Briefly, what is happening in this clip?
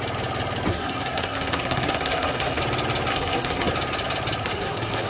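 Mitsubishi Mirage 1.2 L three-cylinder engine running steadily at high mileage (524,000 km), with a dense, rapid clatter and a few louder knocks.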